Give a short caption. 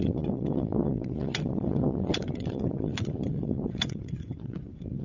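Metal grounding rod being driven into the ground with a slide-hammer driver.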